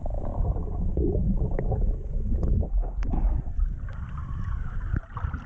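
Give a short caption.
Muffled underwater rumbling and gurgling from water moving around a submerged action camera as a snorkeler swims under a boat's hull.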